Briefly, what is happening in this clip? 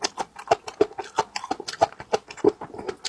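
Close-miked wet chewing and lip-smacking of a mouthful of spicy braised fish.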